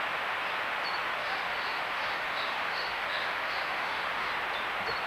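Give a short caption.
A bird singing faintly.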